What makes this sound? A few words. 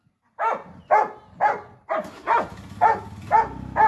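dog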